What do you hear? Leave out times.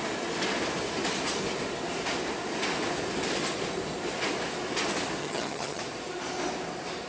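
Subway train passing through an underground station at speed.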